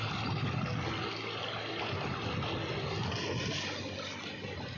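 Shallow seawater splashing and lapping at the shoreline, an uneven rushing noise.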